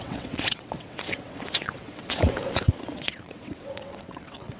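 Close-miked chewing of a mouthful of chicken liver curry with rice, with irregular wet mouth clicks and smacks. The sounds stop abruptly at the end.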